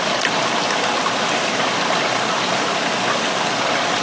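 Steady wash of falling and running water, with a single light click about half a second in.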